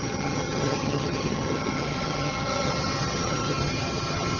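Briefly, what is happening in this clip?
Steady hum of the Accurpress press brake's hydraulic pump and 10-HP motor running with the ram at rest, quiet.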